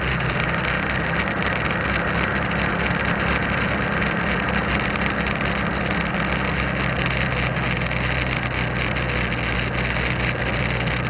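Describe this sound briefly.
Motorcycle engine running steadily while riding, over a constant rush of wind and road noise.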